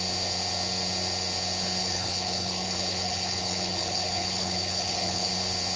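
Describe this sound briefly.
CNC milling machine cutting a metal motorcycle clutch cover with an end mill under flood coolant. A steady high whine and cutting noise run over a low machine hum, with coolant spraying on the part.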